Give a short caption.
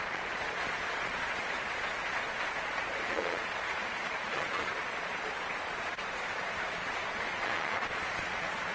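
A packed football stadium crowd applauding in one long, very warm, steady ovation.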